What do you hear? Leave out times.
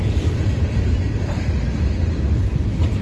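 Train rolling past, its wheels on the rails making a loud, steady rumble.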